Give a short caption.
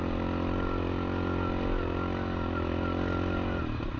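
Yamaha ATV engine running as the quad rides a dirt trail, its note falling and rising several times as the throttle is eased off and opened again.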